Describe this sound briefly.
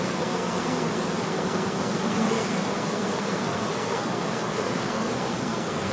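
A swarm of honey bees buzzing in a faint, steady hum.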